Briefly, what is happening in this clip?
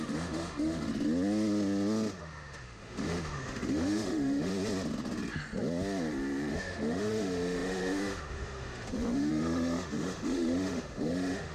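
Yamaha YZ250 two-stroke dirt bike engine ridden hard, its pitch climbing and dropping again and again as the throttle is opened and shut and gears change.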